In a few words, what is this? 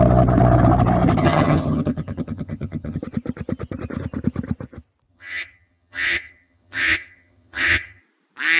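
duck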